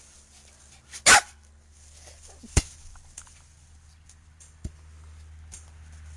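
A puppy gives one short, loud bark about a second in, followed by a couple of sharp knocks, over a steady low rumble.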